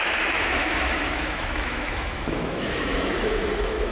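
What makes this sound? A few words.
applause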